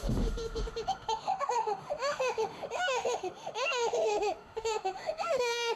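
A toddler laughing: several bouts of high-pitched giggling one after another, with brief pauses between them.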